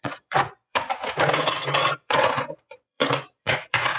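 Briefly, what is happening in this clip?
Dishes and kitchenware clattering and knocking against each other and the counter, in many short bursts with brief silent gaps between.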